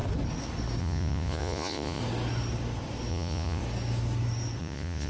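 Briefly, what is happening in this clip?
Traxxas Maxx RC monster truck driving, its brushless electric motor and drivetrain running steadily.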